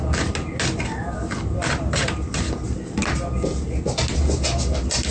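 Tarot cards being shuffled and handled in the hands, a faint run of irregular soft flicks and snaps, with one sharper snap about three seconds in.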